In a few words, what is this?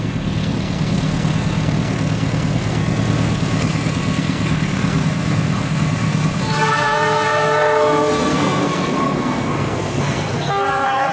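passenger train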